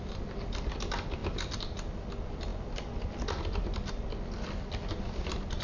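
Computer keyboard typing: soft, irregular key clicks.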